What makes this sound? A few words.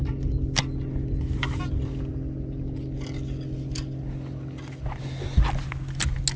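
boat motor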